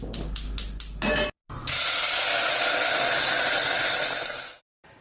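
Gas hob burner's spark igniter clicking rapidly, about four clicks a second for two seconds. After a short break comes a steady loud hiss of the burner running, which cuts off suddenly near the end.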